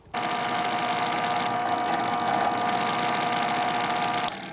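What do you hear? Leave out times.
Drill press turned into a spindle sander, its motor running a sanding drum in the chuck with a steady hum of several fixed tones.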